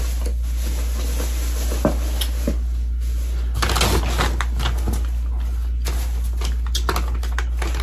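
Light clicks and rustles of eating from plastic takeout containers, a fork tapping and scraping; one sharper click about one and a half seconds in and a short burst of rustling around the middle. A steady low hum runs underneath.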